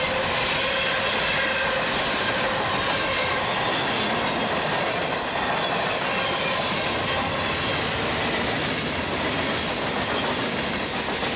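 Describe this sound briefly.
Freight cars of a long train rolling past at track speed, steel wheels clacking over the rail joints, with a faint wheel squeal at times.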